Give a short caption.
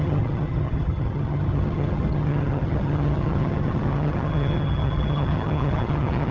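Container wagons of a freight train rolling past: a steady rumble of steel wheels on the rails.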